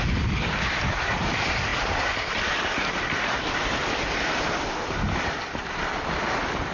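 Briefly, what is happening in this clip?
Skis hissing and scraping over packed snow on a downhill run, with wind rumbling on the GoPro's microphone in several gusts.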